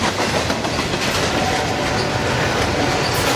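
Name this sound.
freight train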